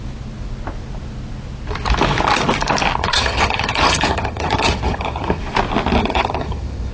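Thin clear plastic packaging crinkling and crackling as hands handle and pull at a toy figure's wrapping. It starts about two seconds in, runs for about five seconds with many sharp crackles, and stops near the end.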